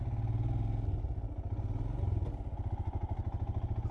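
Royal Enfield Himalayan 411's single-cylinder engine running at low speed with an even pulsing exhaust beat, as the motorcycle rides slowly over a rutted dirt track. The engine note shifts slightly about two seconds in.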